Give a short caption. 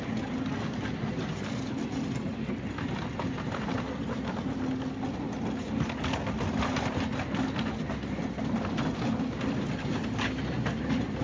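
Quarter-scale ride-on train running along its track: a steady drone from the train with scattered clicks and rattles from the wheels and cars on the rails.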